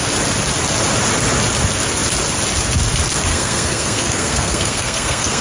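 Heavy hurricane rain pouring steadily in a downpour, a dense even hiss of rain on water and paving.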